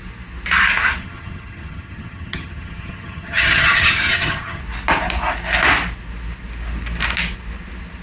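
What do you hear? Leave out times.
Handling noise from a plastic mini ring light and its small stand being fitted together.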